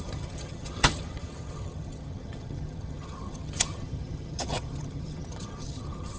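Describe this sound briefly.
Trading cards being handled and laid down on a wooden tabletop.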